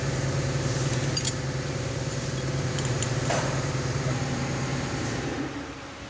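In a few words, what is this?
motor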